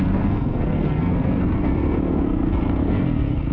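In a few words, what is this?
motorcycle engine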